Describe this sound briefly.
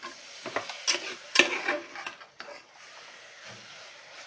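Metal spatula scraping and clinking against the inside of an aluminium pressure-cooker pot as chicken breast and dried oysters are turned over, dry-fried without oil. It comes in three spells of scraping with sharp clinks.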